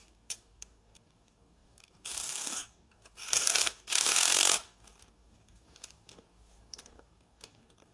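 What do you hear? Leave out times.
Cordless impact driver running in the air-conditioning compressor's mounting bolts in short bursts.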